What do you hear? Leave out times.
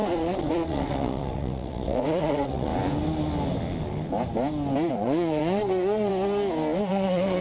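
2011 KTM 150 XC's single-cylinder two-stroke engine under riding load, revving up and down again and again as the throttle is worked through the gears.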